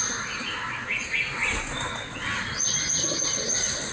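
Small birds chirping: a run of high, thin, evenly repeated notes at the start and again about three seconds in, with a few lower chirps between.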